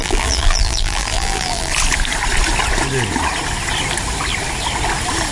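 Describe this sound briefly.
People wading through shallow floodwater, water sloshing and trickling around their legs.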